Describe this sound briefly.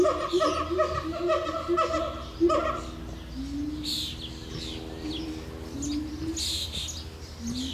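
Several birds calling at once.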